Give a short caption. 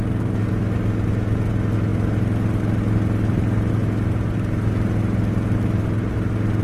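Harley-Davidson Street Bob 114's Milwaukee-Eight 114 V-twin running through Cobra Neighbor Hater slip-on mufflers at a steady cruise, engine pitch holding level.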